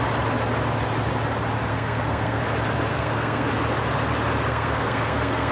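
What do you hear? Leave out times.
Semi-truck diesel engine running at a steady idle.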